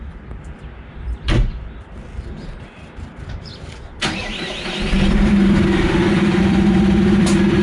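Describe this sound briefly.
Two sharp knocks.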